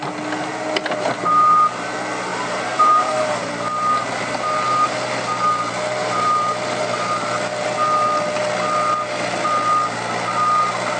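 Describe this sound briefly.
Liebherr crawler excavator's diesel engine running steadily while it digs.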